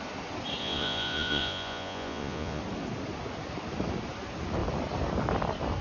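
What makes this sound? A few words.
street traffic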